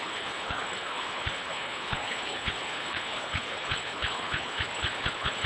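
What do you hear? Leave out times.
Male ruffed grouse drumming.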